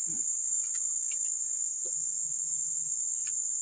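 Steady, high-pitched insect drone, crickets or cicadas calling without a break.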